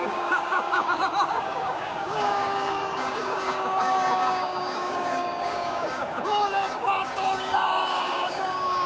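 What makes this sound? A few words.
commentator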